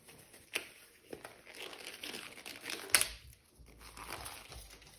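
Thin disposable gloves being pulled on: a crinkling rustle, with a few sharp snaps, the loudest about three seconds in.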